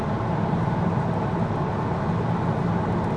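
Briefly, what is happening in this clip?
Steady road and engine noise heard inside a car's cabin while cruising on a motorway.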